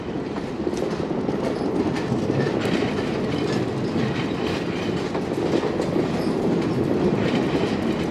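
Stainless-steel passenger coaches rolling past close by at steady speed: a continuous rumble of wheels on rail, with light wheel clicks over the track.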